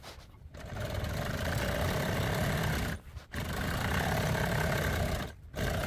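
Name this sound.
sewing machine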